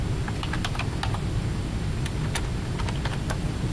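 Typing on a computer keyboard: a short, irregular run of faint key clicks as a filename is typed into a save dialog.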